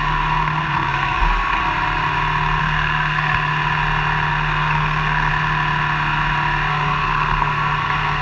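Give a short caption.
Motorcycle engine running at a steady cruise, mixed with heavy wind and road noise.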